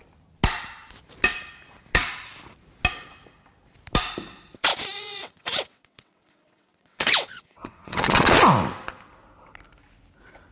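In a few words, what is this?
impact wrench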